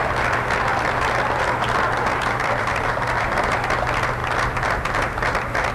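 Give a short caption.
Audience applauding.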